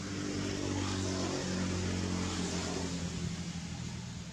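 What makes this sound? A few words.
vehicle engine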